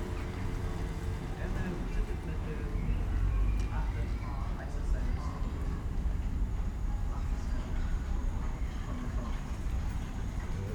lombok street atmosphere bicycle bells